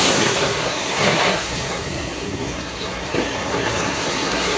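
Small waves on a calm Mediterranean sea washing up a sand-and-gravel beach. The surf is louder at first, ebbs away in the middle and builds again near the end.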